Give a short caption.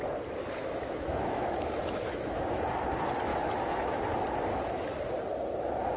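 Steady low rushing outdoor noise with no distinct events, swelling and easing a few times.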